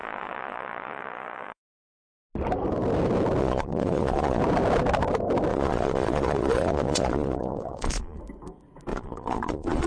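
Loud rushing, churning flood water surging through a model town, after a brief moment of silence. It breaks up near the end into splashes and sharp clattering knocks as plastic bricks and debris tumble in the water.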